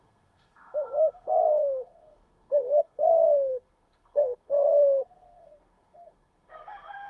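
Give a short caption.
Spotted dove cooing rapidly: short coos in quick groups of two or three, over and over, the fast 'thúc gù' cooing series.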